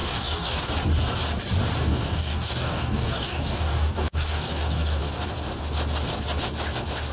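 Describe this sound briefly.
Hand block-sanding the primed fiberglass surface of an aircraft engine nacelle: repeated rasping strokes of abrasive paper on primer.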